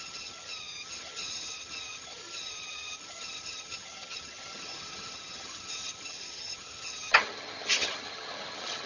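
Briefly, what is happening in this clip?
Random orbital sander with a dust-extraction hose running steadily, a high motor whine with a slight wobble in pitch.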